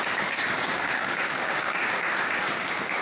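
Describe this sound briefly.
Audience applauding in a church.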